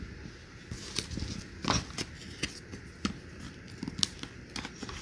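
Cardboard jigsaw puzzle pieces being handled and fitted together: faint, irregular light taps, clicks and scrapes of card.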